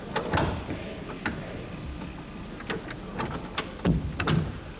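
Scattered knocks and bumps of people moving about in a church during the service, about eight irregular knocks, the sharpest about half a second in.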